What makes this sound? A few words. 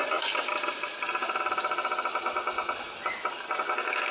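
cricket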